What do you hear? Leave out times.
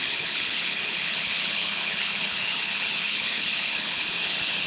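Automatic gantry cutting machine's circular saw blade cutting, a loud, steady, hissing whine that holds unbroken throughout.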